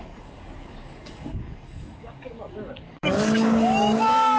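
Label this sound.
car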